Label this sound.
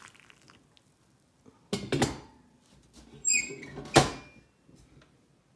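kettle and teapot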